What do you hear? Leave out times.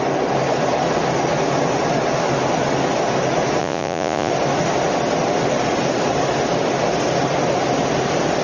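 Steady jet engine and airflow noise heard inside a jet fighter's cockpit, holding at an even level throughout.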